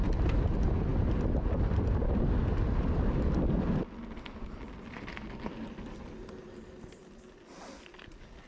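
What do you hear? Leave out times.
Wind buffeting an action camera's microphone on a moving mountain bike, a loud low rumble.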